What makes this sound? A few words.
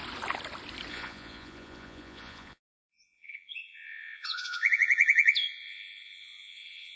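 sea waves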